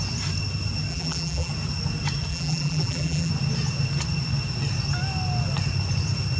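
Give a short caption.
Steady outdoor insect chorus, crickets or cicadas making a constant high drone, over a low rumble, with scattered faint chirps and clicks.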